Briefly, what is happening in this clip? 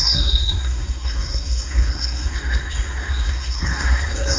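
Birds chirping faintly.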